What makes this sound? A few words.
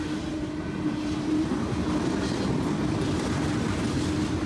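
freight train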